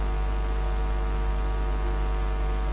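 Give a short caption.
Steady low hum with many faint steady tones above it, and a few faint clicks.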